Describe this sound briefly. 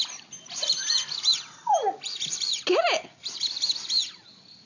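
Wolf-hybrid pup crying and whining in distress over his teddy bear out of reach: high-pitched cries in short bouts with pauses between, several sliding down in pitch.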